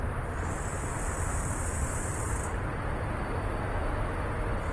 by the canal, Drava river, Maribor - cicada and highway traffic
18 August 2013, 20:11